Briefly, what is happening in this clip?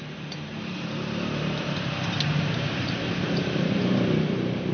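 A motor vehicle engine running.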